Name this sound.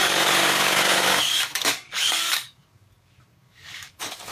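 drill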